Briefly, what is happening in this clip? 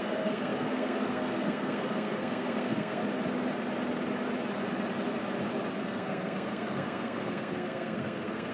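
Guest tram running along at steady speed, heard from aboard: an even engine and drive hum with a couple of held tones throughout.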